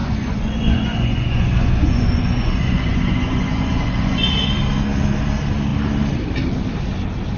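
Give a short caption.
City road traffic: engines and tyre rumble.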